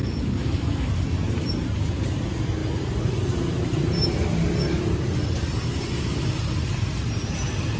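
Street traffic noise: a steady low rumble of motor vehicles such as motorcycles and tricycles.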